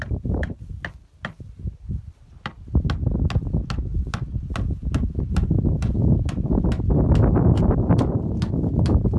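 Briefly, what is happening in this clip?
Wind buffeting the microphone and tall grass brushing against it as the camera moves, with many sharp clicks throughout.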